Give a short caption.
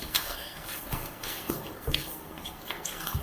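Eating with bare hands from steel plates: wet squishing as fingers mix rice with fish curry, chewing and lip smacking, and scattered light clicks against the plates.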